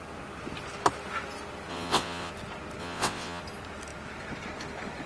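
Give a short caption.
A sledgehammer striking rock by hand, breaking it up.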